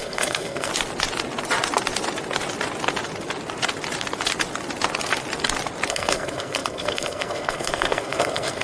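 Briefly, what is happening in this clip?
Wood fire crackling in a fireplace: irregular sharp pops and snaps over a soft hiss.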